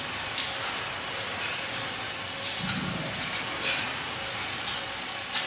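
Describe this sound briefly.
Medicine ball slapping into hands and thudding during rotational throws.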